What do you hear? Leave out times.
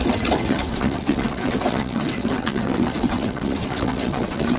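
A flock of male racing pigeons cooing together without a break, with many small clicks of beaks pecking grain from a wooden feeder trough.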